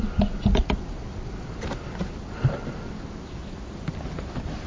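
Plastic storage drawers and stacked paper plates being handled: a few sharp plastic clacks in the first second, then a couple of lighter knocks and faint rustling.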